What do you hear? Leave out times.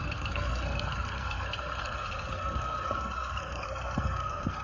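A 1948 Ford 8N tractor's four-cylinder flathead gasoline engine running steadily at low throttle while the tractor is driven slowly, with a few sharp clicks.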